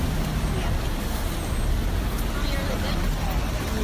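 Steady road traffic from cars and a bus passing close by, with a low rumble and faint voices of passers-by mixed in.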